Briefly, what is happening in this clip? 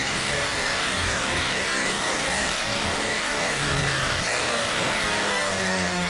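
An NHRA nitro Funny Car's supercharged V8 engine running very loud, heard from inside the cockpit.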